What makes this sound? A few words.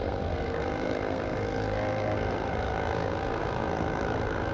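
motor scooter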